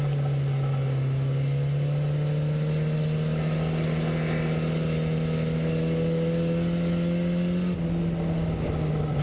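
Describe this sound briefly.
Four-cylinder engine of an IMCA Sport Compact dirt-track race car running hard, heard from inside the cockpit.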